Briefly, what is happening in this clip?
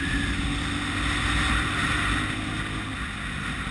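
Honda CB 250 RS single-cylinder four-stroke motorcycle engine on the move. Its pitch climbs and drops several times as it accelerates out of bends and rolls off, with heavy wind rush on the microphone.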